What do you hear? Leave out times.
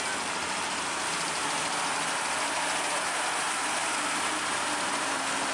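Old truck's engine running steadily as it climbs a steep hairpin, with rain hissing on the wet road.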